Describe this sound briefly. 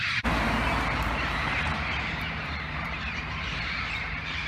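A flock of wild parrots calling from the treetops, many calls overlapping without a break.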